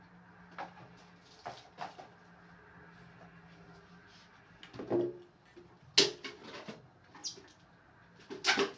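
Kitchen handling noise: jars and metal-lidded canisters picked up and set down on the counter, a string of separate knocks and clinks. The loudest come about six and eight and a half seconds in.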